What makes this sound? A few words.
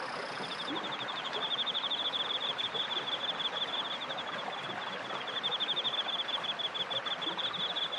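cricket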